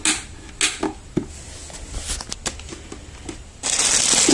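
Sharp plastic clicks, two loud ones in the first second and a few fainter ones after, as the control knob is pressed onto a new mixer grinder's base. Near the end, plastic wrapping crinkles as the wrapped jars are handled.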